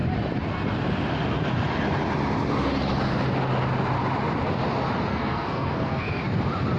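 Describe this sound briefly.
Ocean surf breaking on a sandy beach in a steady wash, mixed with wind buffeting the microphone and a background murmur of many voices.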